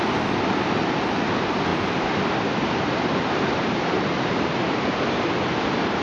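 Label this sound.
river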